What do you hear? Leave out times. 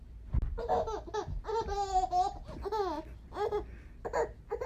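A baby laughing.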